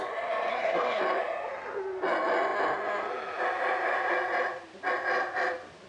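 Howler monkey howling: long, loud, rasping roars, broken by a short pause about two seconds in and another near five seconds.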